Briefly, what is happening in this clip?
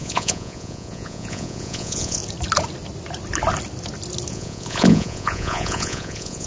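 Canoe paddle strokes in calm water: soft dips, trickles and drips off the blade.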